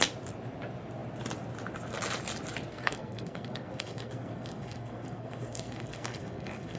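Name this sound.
rustling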